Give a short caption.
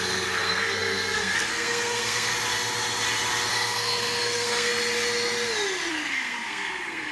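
Bissell PowerForce Helix upright vacuum cleaner running on a rug, a steady whining hum with the rush of suction.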